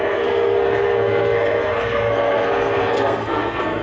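Sound-module horn of an LGB G-scale model locomotive, a chord of several tones held for about three seconds, then cut off. Underneath runs the steady running noise of the model train on its track.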